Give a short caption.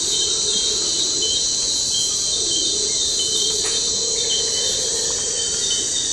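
Steady chorus of Amazon rainforest insects, crickets among them: a high, even buzz with a still higher trill that comes and goes over it.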